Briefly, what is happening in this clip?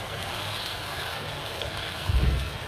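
Thick syrupy sauce bubbling and sizzling in a non-stick wok as it simmers down to thicken. A wooden spatula stirs through it.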